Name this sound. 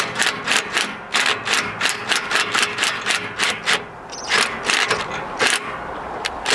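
impact driver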